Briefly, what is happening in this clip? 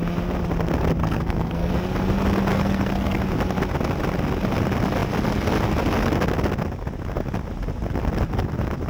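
Front-wheel-drive dirt-track race car's engine heard from inside the cockpit at racing speed.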